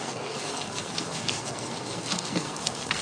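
Liquid bio-inoculant poured from a plastic jug, pattering faintly onto a bin of warm biochar pieces.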